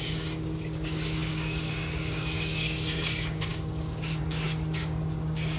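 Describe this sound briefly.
Water spraying from a hand-held trigger nozzle onto a wet dog's coat in a stainless steel grooming tub: a steady hiss over a constant low hum. The hiss dulls a few times as the nozzle is pressed into the fur.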